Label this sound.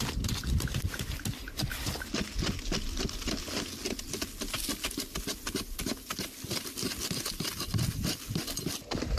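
digging stick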